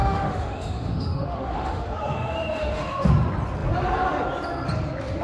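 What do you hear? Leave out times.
Volleyball rally in a gymnasium: repeated sharp slaps of the ball off players' arms and hands, with players shouting and calling through the play.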